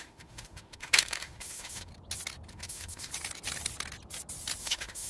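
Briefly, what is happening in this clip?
Carpet being handled and pressed down onto a car floor: rustling and scraping with a few short knocks.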